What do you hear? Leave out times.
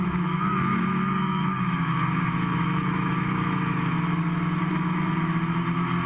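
Gaui 500X quadcopter's four brushless motors and propellers running through take-off and flight, heard from a camera on the frame: a loud, steady multi-tone buzz whose pitch wavers slightly as the throttle changes.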